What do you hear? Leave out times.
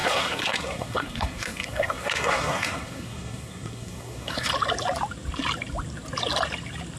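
Shallow water trickling and splashing in small, irregular bursts, with a few sharp clicks in between.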